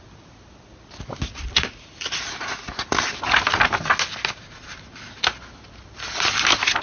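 Pages of a large picture book being turned by hand: paper rustling and crinkling in several short spells starting about half a second in, with a single sharp tap partway through.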